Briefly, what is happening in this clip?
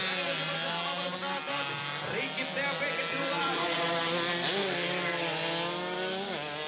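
Two-stroke underbone racing motorcycles pass one after another at full throttle, their high-pitched, buzzing engines rising and falling in pitch as they rev.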